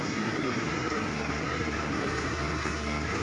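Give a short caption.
Passenger coaches of State Railway of Thailand rapid train 107 rolling along the platform, a steady rumble of wheels on rail with a faint constant tone above it.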